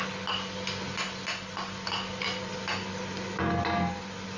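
Tomato paste being scraped from a bowl into a pot of frying onions, a series of light knocks about three a second over a faint sizzle. About three and a half seconds in comes a louder scrape and clatter as a wooden spoon stirs it in the aluminium pot.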